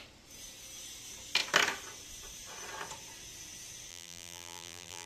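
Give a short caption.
Scattered clicks, knocks and rattles of cables and connectors being handled at the back of a CCTV DVR, over a steady high hiss.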